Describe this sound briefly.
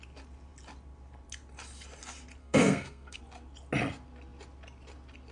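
Close-miked eating: noodle slurping and chewing of budae jjigae.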